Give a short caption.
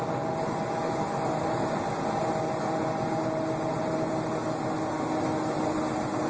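Semi truck cruising, heard inside the cab: a steady diesel engine hum with several held tones over an even rush of tyre and road noise.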